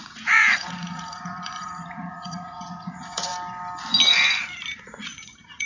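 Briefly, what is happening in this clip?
Crows cawing on and off in short separate calls, with other birds calling.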